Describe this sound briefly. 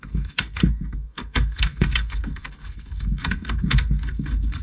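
Small screwdriver working the terminal screws of a plastic block connector while wires are pushed into it, giving irregular light clicks and taps of metal on plastic, with dull handling bumps.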